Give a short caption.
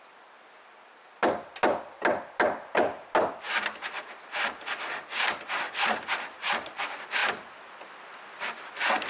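Handsaw cutting through a thick fire-charred timber board.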